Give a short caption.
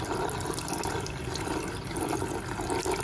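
Tap water running steadily into a ceramic washbasin and splashing off a wet scalp, with irregular wet rubbing from a washcloth mitt worked over the head.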